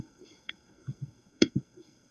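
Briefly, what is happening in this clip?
Computer mouse clicking.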